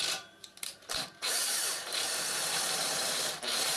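Cordless drill-driver turning the worm screw of a jubilee clip (hose clamp) to loosen it. It gives a few short trigger blips, then runs in a steady whir for about two seconds with one brief dip, then a last short burst near the end.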